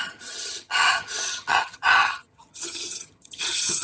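Close-miked mouth sounds of eating a braised pork hock: about six short, noisy bursts of sucking at and biting into the meat, with breaths between.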